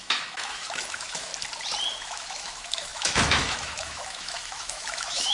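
Small courtyard fountain trickling and splashing steadily into its stone basin. A couple of short chirps sound over it, and there is one louder thump about halfway through.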